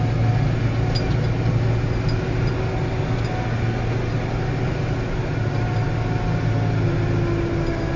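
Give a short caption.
New Holland tractor's diesel engine running steadily under load, heard from inside the cab, with a steady whine that shifts in pitch now and then.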